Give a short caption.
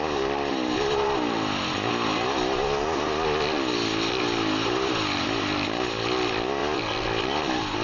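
Motocross dirt bike engine heard up close from on board, revving up and down over and over as the rider accelerates and shifts around the track.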